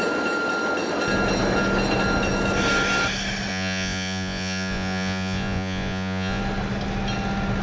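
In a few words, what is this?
diesel locomotive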